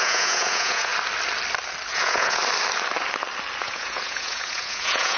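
Hot oil poured over Sichuan peppercorns, dried chillies and minced garlic, sizzling with dense crackling. The sizzle swells again about two seconds in and once more near the end.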